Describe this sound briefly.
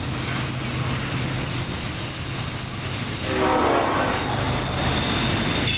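A CSX double-stack intermodal freight train rolling past at a grade crossing, with a steady rumble of wheels on rail.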